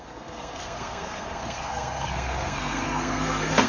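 A steady mechanical hum with a faint, slowly rising whine that grows louder, and a sharp click near the end as a door is opened.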